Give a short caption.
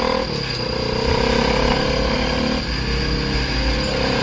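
Motorcycle engine running under way.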